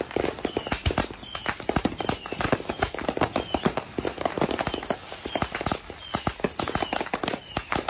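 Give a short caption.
Many fireworks and firecrackers going off at once: a dense, unbroken barrage of overlapping bangs and crackling pops.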